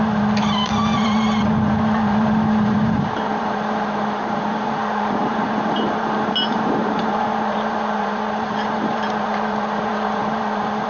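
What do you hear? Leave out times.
A steady machine hum, with a few short, sharp clinks of metal scattered through it.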